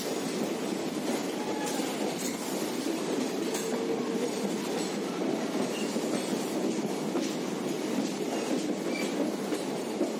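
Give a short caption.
Passenger train running at speed through a rock tunnel, heard from an open coach door: steady loud running noise with the clatter of wheels on rail joints.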